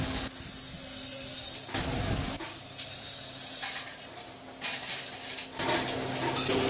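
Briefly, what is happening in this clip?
Metal-workshop background noise: a steady hiss with a low hum, changing abruptly a few times.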